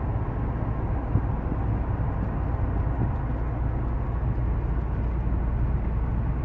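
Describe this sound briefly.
Car cruising on a motorway, heard from inside the cabin: a steady low rumble of road and engine noise.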